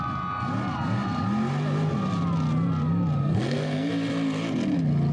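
Mega mud truck's engine revving hard under load, its pitch climbing and dropping several times as the throttle is worked, with the biggest dips about two thirds of the way in and near the end.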